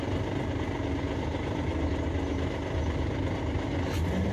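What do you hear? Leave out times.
Truck engine idling.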